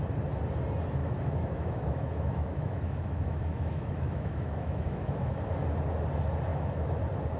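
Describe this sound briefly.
Passenger train running, heard from inside the carriage: a steady low rumble of wheels on rails and running noise.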